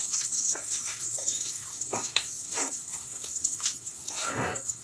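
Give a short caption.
Hot cooking oil in a wok sizzling and crackling around flour frying in it: a steady hiss with many small, irregular pops.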